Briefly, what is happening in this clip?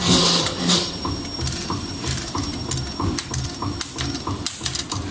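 CNC wire bending machine feeding and bending flat steel strip in small steps.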